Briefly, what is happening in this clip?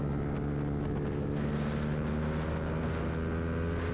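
Yamaha MT-15's single-cylinder engine running through an aftermarket Akrapovic exhaust while the bike is ridden.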